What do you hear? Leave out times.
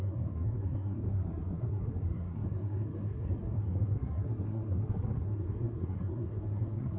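Steady low rumble of a car driving at motorway speed, heard from inside the cabin: tyre and engine noise.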